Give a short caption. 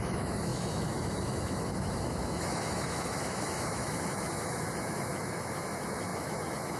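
Oxy-fuel cutting torch hissing steadily. It burns first as a yellow flame.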